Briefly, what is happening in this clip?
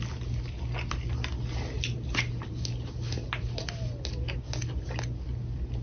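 Close-up eating sounds: a person chewing and crunching a mouthful of beef pad kra pao and rice, with light, scattered clicks of a metal spoon and plastic fork against a plastic food container, over a low steady hum.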